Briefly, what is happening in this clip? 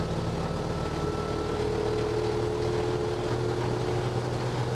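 Dodge M37 truck's flathead straight-six engine pulling under hard acceleration, heard from inside the cab, its note slowly climbing.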